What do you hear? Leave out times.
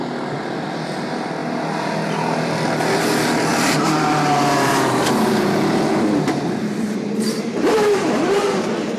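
DTM race cars' V8 engines running in the pit lane, several at once.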